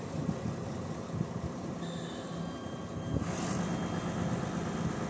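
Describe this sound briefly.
Diesel engine of an XCMG XS223J single-drum road roller running steadily.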